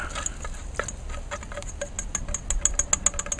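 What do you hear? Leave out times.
A metal spoon scraping and tapping cooked sausage out of a small steel pan into a stainless steel bowl.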